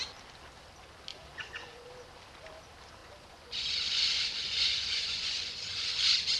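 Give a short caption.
Outdoor ambience of bird calls and chirps over a low steady rumble.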